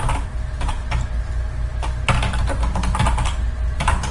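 Computer keyboard typing: several quick bursts of key clicks with short pauses between, over a low steady hum.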